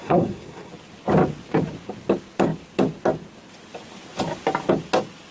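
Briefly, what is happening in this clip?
Machete blade chopping along the rough edge of a wooden plank.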